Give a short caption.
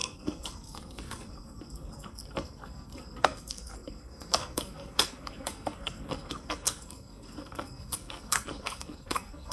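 Close-up mouth sounds of a person chewing and biting into cooked chicken drumstick meat.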